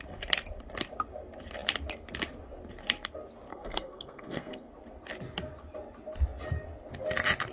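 Egg vinegar draining through a wet paper filter in a stainless mesh strainer into a ceramic bowl: faint, irregular clicks and crinkles of the filter and drips, with a longer rustle about seven seconds in.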